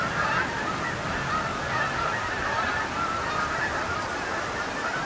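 A large flock of wild geese honking as it flies overhead, many overlapping calls at once.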